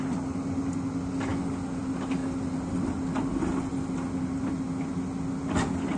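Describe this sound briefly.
Hyundai 220 crawler excavator's diesel engine running steadily with a strong hum while the bucket cuts into the hillside, with a few sharp knocks and scrapes from the bucket and falling earth.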